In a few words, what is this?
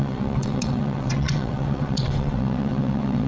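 computer mouse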